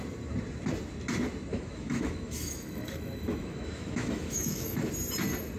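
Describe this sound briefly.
Passenger coaches rolling past, their wheels knocking over the rail joints in a steady clickety-clack over a low rumble.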